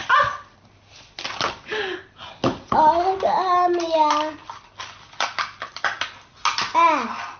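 Clicks and a sharp knock of hard plastic as a plastic toy egg capsule is twisted and pulled open, about two and a half seconds in. A young girl's voice makes wordless exclamations and drawn-out sounds over it.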